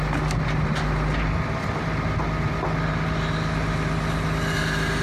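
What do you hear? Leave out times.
Boom truck's diesel engine running with a steady drone that rises and drops back several times as the truck-mounted crane hoists a tile pallet in its slings.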